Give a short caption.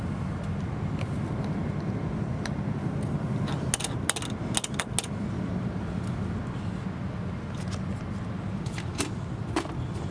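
Steady low rumble of an E7 series Shinkansen running, heard inside the passenger cabin.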